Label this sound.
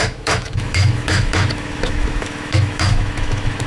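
chisel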